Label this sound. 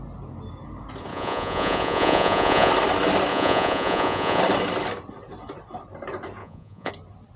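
sewing machine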